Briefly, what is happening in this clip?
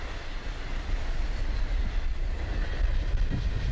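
Freight cars of a mixed freight train rolling past close by: a steady low rumble of steel wheels on rail with repeated clicking over the rail joints and a thin, faint wheel squeal.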